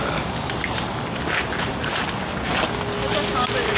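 Outdoor background noise with faint distant voices, a sharp click near the end, and a thin steady hum that starts about three seconds in.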